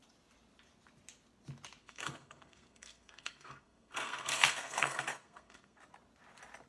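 Small clicks and taps of kitchen handling, then about a second of crinkling a little past the middle as the paper wrapper of a stick of butter is opened and a tablespoon portioned off.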